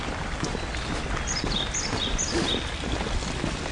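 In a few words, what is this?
footsteps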